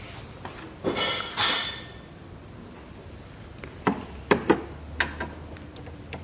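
Metal hand tools clinking: two longer scraping clanks with a ringing edge about a second in, then several sharp clicks between about four and five and a half seconds in as a screwdriver is set to a hose clamp.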